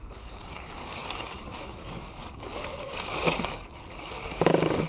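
Element Sendero HD 1/10-scale RC crawler with a 16-turn Reedy brushed motor, its motor and drivetrain whirring in short bursts. The loudest burst lasts under a second near the end.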